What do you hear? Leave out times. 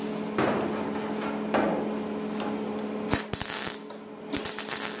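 Scattered knocks and taps of tools on sheet metal, over a steady mechanical hum.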